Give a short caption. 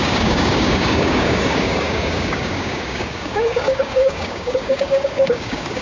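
Small waves washing up on a beach.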